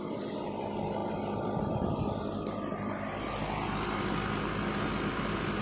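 A 2014 Goodman 2-ton, 13 SEER central air conditioner condensing unit running: its fan blows air steadily over a low, steady hum from the compressor. About three seconds in, the low rumble of the airflow grows stronger.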